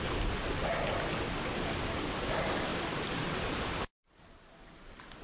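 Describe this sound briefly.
Steady hiss of rain.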